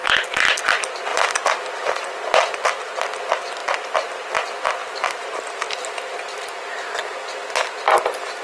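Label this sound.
clay crunching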